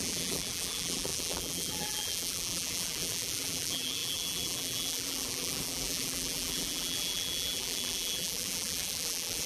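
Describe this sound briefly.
Heavy rain pouring down on a street, a steady loud hiss, with traffic moving on the wet road underneath.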